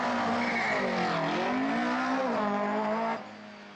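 Opel Kadett C Coupé Böhm 16V race car's four-cylinder 16-valve engine at high revs as the car pulls away, its pitch dipping and climbing twice. About three seconds in the sound drops away sharply.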